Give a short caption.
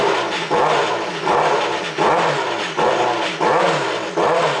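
DeltaWing prototype race car's engine running just after start-up, revving.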